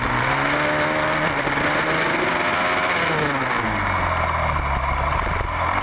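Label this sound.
motorcycle engine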